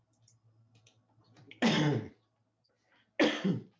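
A person coughing twice, about a second and a half apart.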